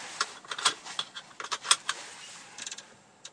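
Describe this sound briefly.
Clicks from a Mercedes centre-console touchpad controller being pressed and worked.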